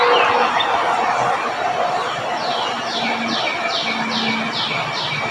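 A songbird singing faintly: a quick run of about eight down-slurred notes, roughly three a second, over a soft outdoor background hiss.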